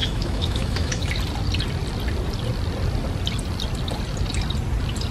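Green coolant pouring in a steady stream from a plastic jug into the filler neck of an aluminium radiator, with light splashing.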